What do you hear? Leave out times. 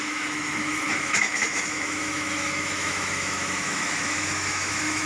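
Komatsu hydraulic crawler excavator's diesel engine running steadily while it digs and swings soil.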